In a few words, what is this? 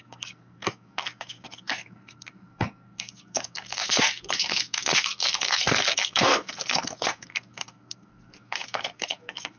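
card pack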